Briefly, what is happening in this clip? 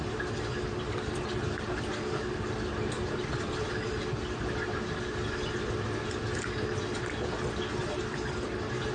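Aquarium filter running: a faint steady hum with water trickling and a few light drips.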